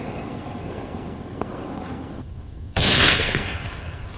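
A single shot from a scoped deer rifle fitted with a sound moderator, about three seconds in after a quiet stretch. It comes in suddenly and dies away over about a second.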